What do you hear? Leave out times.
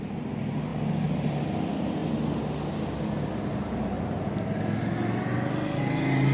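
Street traffic.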